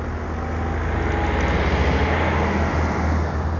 Berlin: Vermessungspunkt Maybachufer / Bürknerstraße - Klangvermessung Kreuzkölln ::: 23.01.2012 ::: 11:06